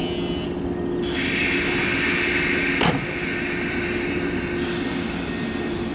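JR West 117-series electric train standing at the platform, its equipment humming steadily. About half a second in, air starts hissing as the pneumatic doors close, with a sharp knock about two and a half seconds in as they shut.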